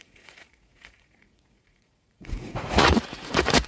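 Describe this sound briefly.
Rustling and crackling close to a phone's microphone as the phone is handled and shifted against fabric and bedding.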